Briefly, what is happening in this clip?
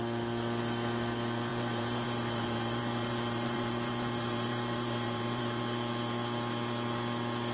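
Brushed DC electric motor, run straight off a 36 V battery bank, switched on and spinning up.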